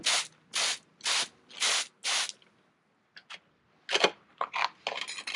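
A vinegar-soaked terracotta tile being scraped clean by hand with a hand tool. Six even strokes come about half a second apart, then a short pause, then quicker, irregular strokes.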